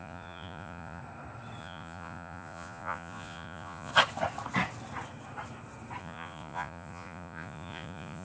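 Two dogs play-wrestling, giving a quick cluster of short barks and yips a little over three and a half seconds in, with a few fainter ones just after.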